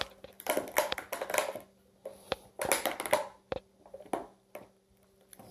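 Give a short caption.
Thin clear plastic clamshell package crackling and clicking as a cat bites and paws at it, in several short bursts of crinkling with single clicks between. A faint steady hum runs underneath.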